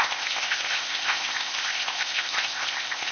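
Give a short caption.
Batter-coated ivy gourd slices deep-frying in hot oil: a steady, dense sizzle full of fine crackles. The oil is still bubbling hard, the sign of a batch still giving off moisture and not yet crisp.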